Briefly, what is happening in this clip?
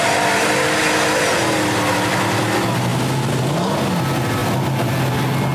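Lifted Chevrolet Avalanche mud truck's engine revving under load as it plows through deep mud and water.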